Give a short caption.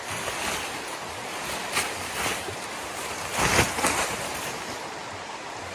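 Heavy canvas tarp rustling as it is picked up and lifted.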